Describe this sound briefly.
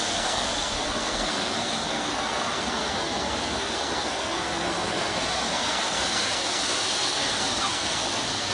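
Automatic car wash running: a steady rush of water spray and rotating wash brushes.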